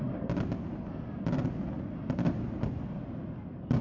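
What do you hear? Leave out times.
Daytime fireworks display.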